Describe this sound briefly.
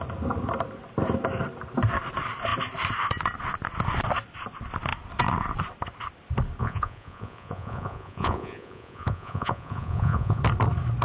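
Mountain bike running downhill on a gravel and dirt trail: the tyres crunch and the bike rattles, with scattered sharp knocks over bumps.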